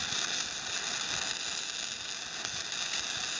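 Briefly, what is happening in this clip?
Wire-feed welding arc crackling and sizzling steadily as a bead is run on steel.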